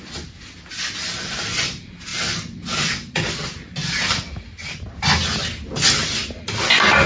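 Repeated scraping and rubbing strokes of floor-tiling work in wet cement mortar. Near the end, one louder knock as a large ceramic floor tile is set down.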